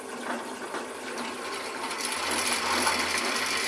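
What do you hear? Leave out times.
Drill press running with an 8.5 mm twist drill boring into metal.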